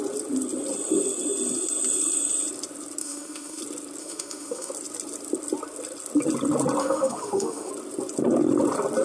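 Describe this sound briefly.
Scuba diver breathing through a regulator, heard underwater.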